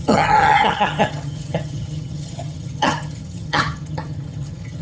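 A short vocal sound about half a second in, then scattered sharp clicks and snaps from eating a seafood boil with gloved hands, over a steady low room hum.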